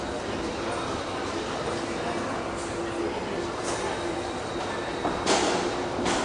Lübeck airport, departure hall - security processing line
recorded around security lines. you can hear the crates with hand luggage being pushed on steel spools along the security tables. since the departure hall in Lübeck is only a huge tent sounds of roaring plane engines pour through the walls.
Lübeck Airport (LBC), Lübeck, Germany